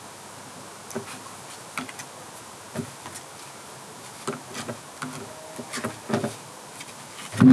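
Scattered light knocks and taps, then one loud thud about seven and a half seconds in with a short low ring after it.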